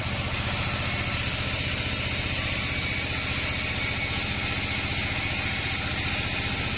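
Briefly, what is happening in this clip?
A 36-inch band sawmill running steadily as its blade rips a randu (kapok) log into boards, a low hum under a steady hiss.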